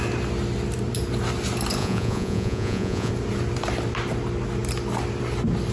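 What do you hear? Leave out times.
Catcher's shin-guard straps and buckles being handled and fastened: soft strap handling with a couple of sharp clicks.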